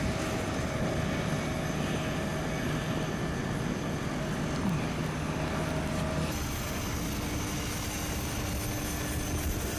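Steady rush and hum of an Airbus A350-900 cockpit on the ground, with a few steady tones. About six and a half seconds in, the tones change and a thin high whine comes in.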